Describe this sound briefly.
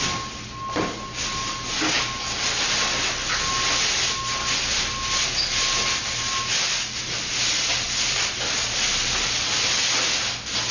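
Plastic wrapping crinkling and rustling as a large appliance is lifted out of its cardboard box and unwrapped, with cardboard scraping and small knocks.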